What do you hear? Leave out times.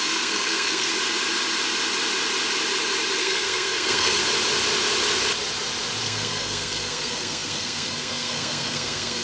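Hilti diamond core drill on its stand, water-fed, running steadily as it bores through a masonry wall.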